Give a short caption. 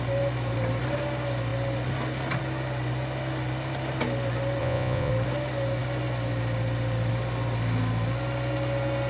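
Kobelco SK03 excavator's diesel engine running steadily while the machine digs.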